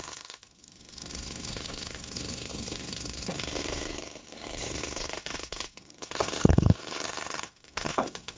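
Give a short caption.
High-voltage sparks from an automotive ignition coil pack arcing to a foil-wrapped CD-spindle capacitor: a harsh crackle with a faint steady buzz under it. It stops and restarts several times as the arc breaks off.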